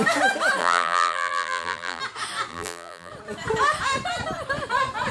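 Several women laughing together, overlapping giggles and chuckles that ease off briefly about two and a half seconds in, then rise again. A single sharp click sounds just before the lull.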